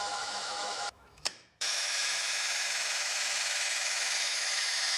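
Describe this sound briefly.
Small bench belt sander grinding a steel cleaver blank, a steady rasping hiss of abrasive belt on metal.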